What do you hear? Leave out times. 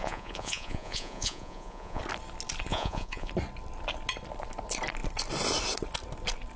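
Close-miked eating: a person slurping sticky spicy instant noodles and biting and chewing boiled eggs, an uneven run of slurps, bites and chews.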